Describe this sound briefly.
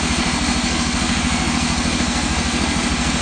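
Large vertical band saw running steadily while its blade rips lengthwise through an old teak beam.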